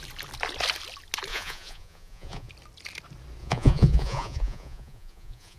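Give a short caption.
Water sloshing and splashing against a plastic pedal kayak's hull, with scattered knocks and clicks as the angler moves, casts and reels.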